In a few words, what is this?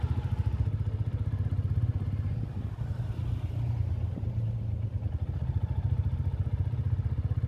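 motorcycle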